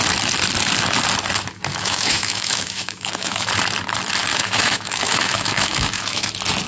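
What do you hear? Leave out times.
Plastic packaging of a diamond painting kit crinkling and rustling continuously as it is handled, with many small crackles.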